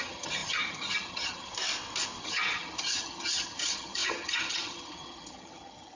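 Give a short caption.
Wooden spatula stirring and scraping diced food around a frying pan on a gas burner.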